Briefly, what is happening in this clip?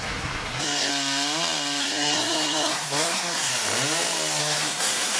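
A chainsaw engine running and being revved, its pitch repeatedly dipping and rising as the throttle is worked while cutting through tree limbs.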